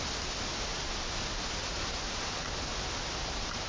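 Steady rushing wind noise, strong on the microphone, with two faint clicks near the end as the shotgun is handled.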